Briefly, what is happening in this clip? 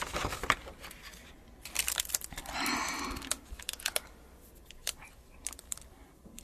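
Foil snack pouch crinkling and crackling in the hands as it is pulled at and torn open, with stretches of paper rustling.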